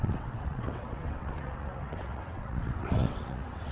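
Footsteps walking on stone paving at a steady pace, over a low steady outdoor rumble.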